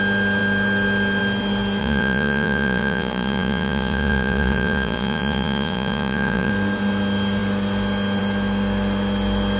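Stepper motors of a 3D printer converted into a pick-and-place machine, driving its axes slowly while homing: a steady electric hum with a higher whine that cuts off shortly before the end as the motion stops.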